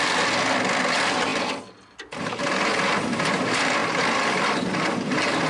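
Starter cranking a Chrysler industrial 218 flathead six that turns over without firing. It stops for about half a second a little over one and a half seconds in, then cranks again. The engine is low on compression after decades of sitting, with five weak cylinders and one dead one that the owner suspects has a valve stuck open.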